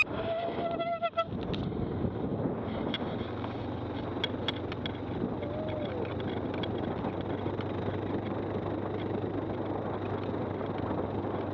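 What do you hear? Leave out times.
Stels ATV 800D quad bike on the move, its engine running steadily under continuous ride noise.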